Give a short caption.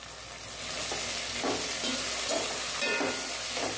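Chopped tomatoes sizzling in hot oil with fried onions in a speckled non-stick pot.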